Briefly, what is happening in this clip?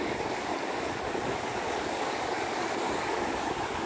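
Steady wash of sea surf breaking on a flat sandy shore, with wind rumbling on the microphone.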